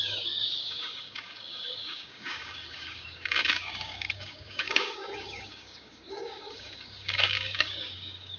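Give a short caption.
Corn plants rustling and snapping as ears of corn are picked by hand, with birds chirping repeatedly in the background.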